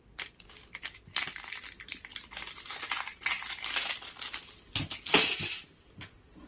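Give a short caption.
Plastic packaging crinkling and rustling with scattered clicks and taps, as jewelry is handled and taken out for display.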